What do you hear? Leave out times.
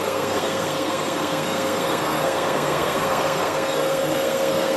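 Eureka Forbes Quick Clean DX 1200-watt canister vacuum cleaner running steadily as its floor nozzle is pushed over a bare floor, a steady rush of air with a steady whine.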